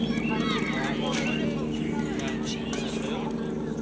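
Distant voices shouting and calling across a football pitch, over a steady low hum. There is a sharp knock about one and a half seconds in.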